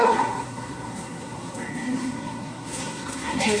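A German Shepherd gives one short, high whine at the very start. A person talks and laughs near the end.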